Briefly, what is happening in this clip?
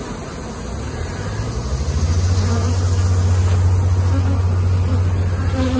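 Honeybees buzzing around their hives.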